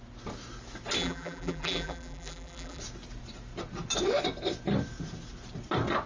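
Steel differential gears and centre-stack parts being handled and set down on a wooden workbench: a series of irregular knocks and clinks, the first two ringing on briefly like struck metal.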